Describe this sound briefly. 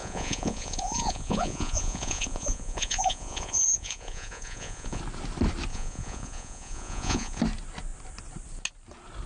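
Hunting dogs giving short, scattered cries that rise and fall in pitch.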